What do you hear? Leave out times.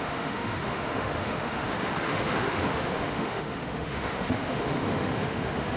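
Small sea waves breaking and washing over a low rocky shore.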